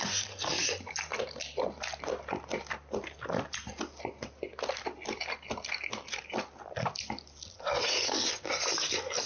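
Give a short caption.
Close-miked eating sounds of a man chewing braised pork back ribs and kimchi: wet smacking, chewing and sucking of meat off the bone.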